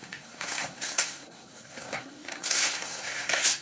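Thin Bible pages being turned, several short papery swishes while a passage is looked up.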